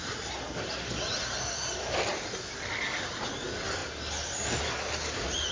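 Electric RC stock trucks racing, heard as faint rising and falling motor whines over a steady low hum.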